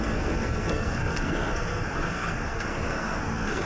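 City bus running along the road, heard from inside: a steady, even rumble of engine and road noise, with a few light clicks and rattles.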